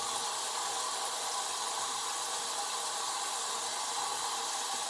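Bathroom sink tap running, a steady hiss of water.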